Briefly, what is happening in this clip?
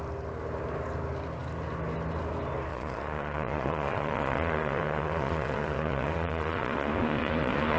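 Two Avro Lancaster bombers flying over in formation, their Rolls-Royce Merlin V12 piston engines droning.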